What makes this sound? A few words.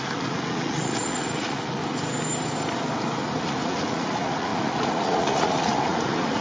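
ambient noise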